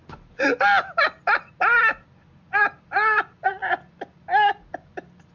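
Men laughing hard in bursts of short rising-and-falling 'ha' sounds with pauses between them, ending in a breathy gasp near the end.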